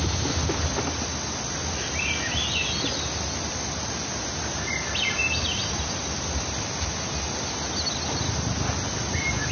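A steady, high-pitched insect chorus shrilling without a break. A few faint short chirps come through at intervals.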